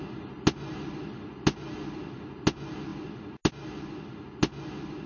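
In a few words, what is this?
clicks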